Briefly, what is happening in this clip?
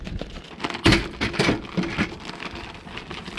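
Plastic zip-top bag being shaken with flour and seasoning inside: dense crinkling and rustling of the plastic.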